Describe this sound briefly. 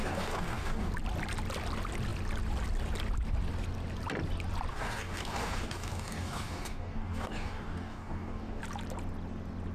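A boat's engine idling with a steady low hum, while water splashes and slaps around a swimmer working the anchor chain beside the hull.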